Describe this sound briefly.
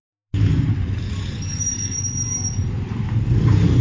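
Street traffic with a motorcycle engine passing close.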